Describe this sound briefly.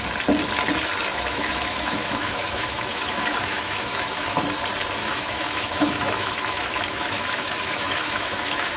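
Pieces of marinated chicken deep-frying in hot oil in an aluminium kadai: a steady sizzle of bubbling oil.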